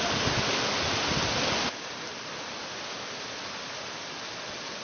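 Waterfall and its spray: a steady rush of falling water that drops suddenly to a quieter, even rush about two seconds in.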